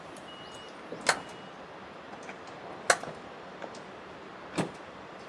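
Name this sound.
sliding door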